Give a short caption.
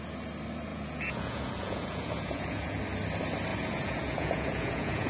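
Volvo road roller's diesel engine running steadily as it compacts a freshly laid bituminous macadam layer.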